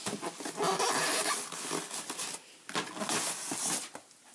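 Cardboard box and plastic wrap being handled: steady rustling and scraping for about two and a half seconds, then a few short scrapes and knocks as the box lid is moved.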